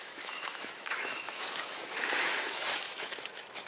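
Rustling and light crackling of forest undergrowth and leaf litter as someone moves among ferns close to the ground, with a louder swell of rustling about two to three seconds in.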